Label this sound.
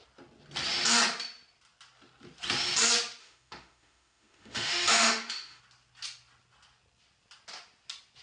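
drill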